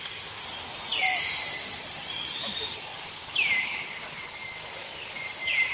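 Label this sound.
animal call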